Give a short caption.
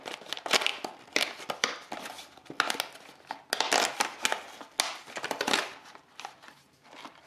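Cardboard and paper rustling and tearing as a Calbee Jagariko snack box is torn open along its top and its inner wrapper is pulled apart. The noise comes in loud spells.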